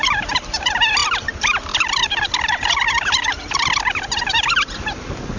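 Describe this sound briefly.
Busy outdoor street ambience while walking.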